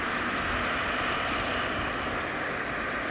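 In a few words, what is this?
jet engine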